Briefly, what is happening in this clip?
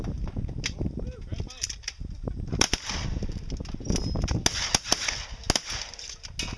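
Shotguns firing at clay targets: many sharp shots at irregular intervals, sometimes several close together.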